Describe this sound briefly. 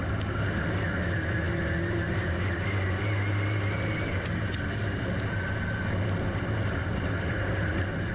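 Dirt-track race car engine running continuously at speed.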